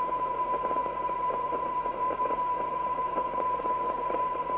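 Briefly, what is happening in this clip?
Steady whistle-like test tone with a haze of hiss behind it: the Jopix AP6 CB radio's receiver putting out the tone of a test signal during a SINAD sensitivity measurement.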